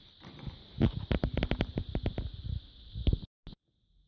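Rapid clattering knocks and clicks from handling the opened LCD monitor's metal chassis and circuit board, about a dozen over two seconds. The sound cuts off abruptly near the end.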